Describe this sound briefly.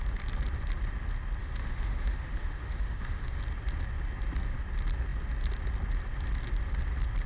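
Loud, steady wind rush buffeting a motorcycle-mounted camera's microphone at road speed, with frequent crackles. Underneath it the BMW K1100LT's inline-four engine runs under steady cruise.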